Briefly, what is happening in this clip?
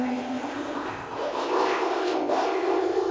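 Porsche 911 GT3 rally car's flat-six engine at full throttle, revs climbing and wavering.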